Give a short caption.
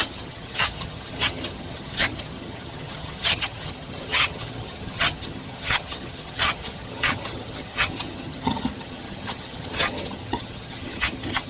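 A dry scouring pad from a kitchen sponge being ripped into small pieces by hand.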